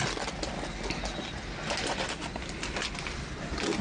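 Metal spoons clinking and scraping against plates and a bowl as food is served, in scattered sharp clicks. A short, low, voice-like sound comes near the end.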